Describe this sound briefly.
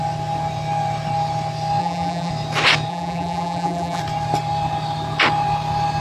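Steady hum of running equipment in an aircraft cockpit.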